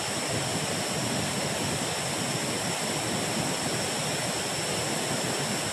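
River water flowing steadily over rocks.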